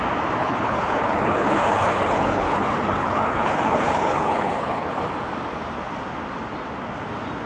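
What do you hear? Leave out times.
Road traffic.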